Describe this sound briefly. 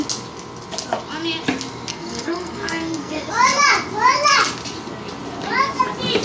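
Young girls' voices while they play, high-pitched and rising and falling, with a few light knocks in between.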